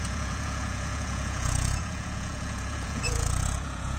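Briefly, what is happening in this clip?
Massey Ferguson tractor's diesel engine running under load in a paddy field.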